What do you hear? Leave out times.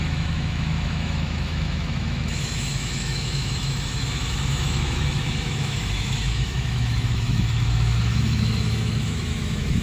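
Heavy diesel engines running steadily, a low rumble from a six-wheel dump truck manoeuvring beside a Volvo excavator.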